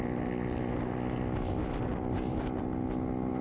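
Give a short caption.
Pit bike's single-cylinder four-stroke engine running at a steady speed.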